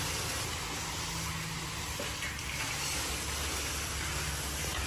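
Self-serve car wash pressure wand spraying a jet of water against a car's side panel: a steady hiss with a low hum underneath, and a brief knock near the end.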